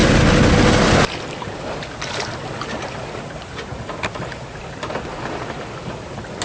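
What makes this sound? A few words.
water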